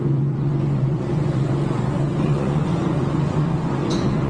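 Street traffic ambience dominated by a steady low engine hum, with a brief sharp click about four seconds in.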